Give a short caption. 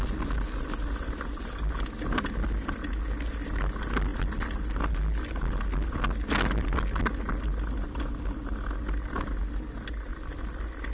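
Mountain bike riding fast over a rough dirt trail.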